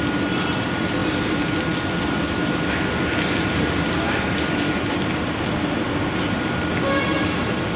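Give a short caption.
Steady heavy rain falling, an even continuous hiss.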